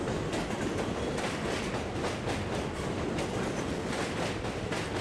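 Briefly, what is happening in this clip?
R68 subway train pulling out of the station and running past close by, a loud steady rumble with wheels clattering rapidly over rail joints.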